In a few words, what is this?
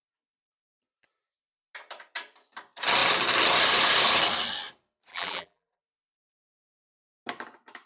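impact driver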